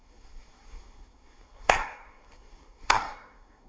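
Two sharp handclaps about a second apart, each with a short ringing tail: the two claps (kashiwade) of Shinto shrine worship, made between the bows of a prayer.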